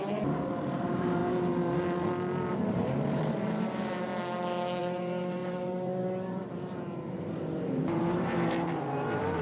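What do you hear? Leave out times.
Race cars' engines at full throttle as a pack goes past in turn. Several overlapping engine notes rise with revs and step down at gear changes, and each one drops in pitch as a car passes.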